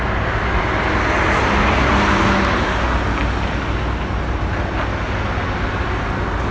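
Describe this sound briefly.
Street traffic noise.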